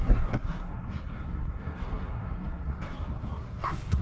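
Steady low rumble of wind on the microphone, with a few light knocks from the camera being handled about half a second in.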